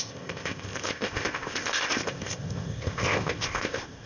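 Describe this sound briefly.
Plastic cling wrap and a cardboard box being peeled and torn open by hand: irregular crinkling and crackling.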